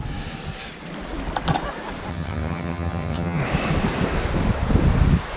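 Surf washing on a sandy beach with wind buffeting the microphone; the wind rumble dips about half a second in, then builds and stays strong.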